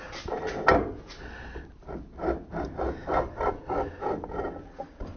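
Two sharp knocks, then rhythmic metal scraping, about three to four strokes a second, as the full-floating rear axle shaft of a 1914 Studebaker SC-4 is worked back and forth and drawn out of its wheel hub.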